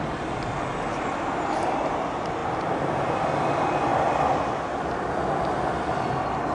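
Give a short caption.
Steady rushing noise of distant town traffic, slowly swelling a little toward the latter part.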